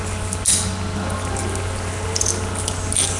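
A single sharp click about half a second in, over a steady low electrical hum, with a few faint ticks later.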